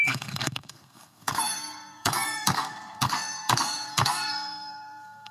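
A shot timer beeps once, then a handgun fires six quick shots over about three seconds, each hit setting a steel target ringing; the metallic ring fades out slowly after the last shot.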